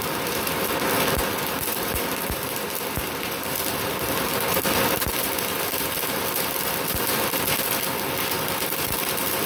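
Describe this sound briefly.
Stick (MMA) welding arc crackling and sizzling steadily, with sharp irregular pops throughout, from a MultiPro inverter welder set at 120 amps.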